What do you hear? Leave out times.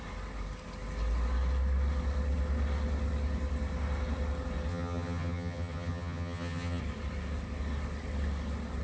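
Wind buffeting the microphone in gusts.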